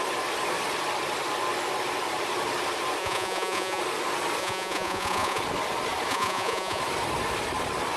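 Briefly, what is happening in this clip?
WANLONG LXM-20 automatic stone line polisher running: its polishing-head motors and slab conveyor make a steady, loud mechanical drone with a high hum.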